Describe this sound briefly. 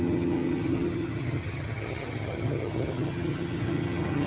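Kirby G4 upright vacuum cleaner switched on with a click.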